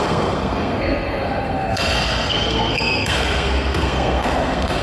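Badminton rackets striking a shuttlecock during a doubles rally: several sharp hits a second or so apart, echoing in a large hall, with short shoe squeaks on the court mat partway through.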